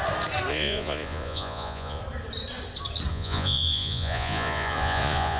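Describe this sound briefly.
Indoor volleyball match sounds in a large, echoing gym: players and spectators calling out and shouting throughout, over repeated thuds of the ball being hit and bouncing, with short high squeaks scattered through.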